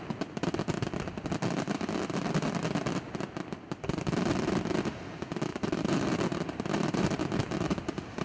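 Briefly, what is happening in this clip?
Aerial fireworks display.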